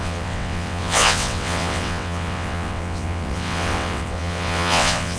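Shallow seawater lapping and splashing around someone sitting in it, with wind rumbling on the phone's microphone; two louder splashes, about a second in and near the end.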